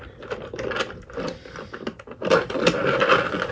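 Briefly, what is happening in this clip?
Hands handling two small die-cast toy cars, picking them up, turning them and setting them down on a hard surface.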